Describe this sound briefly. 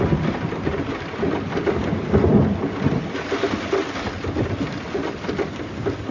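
A storm on the soundtrack.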